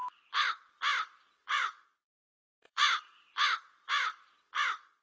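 Harsh cawing bird calls, crow-like, in two runs of four caws with a pause of about a second between the runs. A short steady test-pattern beep sounds under the first caw and cuts off almost at once.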